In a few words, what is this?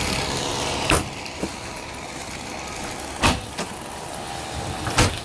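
vehicle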